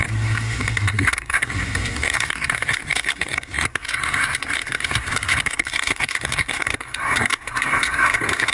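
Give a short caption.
Yamaha 150 HPDI two-stroke outboard running at planing speed, with wind and rushing water around the boat.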